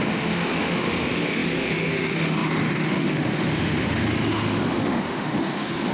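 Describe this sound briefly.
Road traffic: motorbikes and cars passing on a street, a steady hum of engines and tyres that swells briefly as a vehicle goes by.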